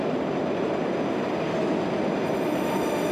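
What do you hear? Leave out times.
Moscow Metro train pulling into the platform and slowing to a stop.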